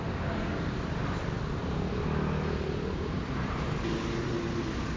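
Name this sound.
machete, traffic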